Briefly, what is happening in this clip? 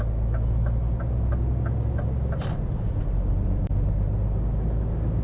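Scania P410 truck's diesel engine running steadily, heard from inside the cab, its pitch shifting now and then with road speed.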